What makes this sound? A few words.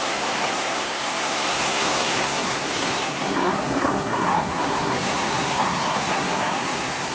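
surf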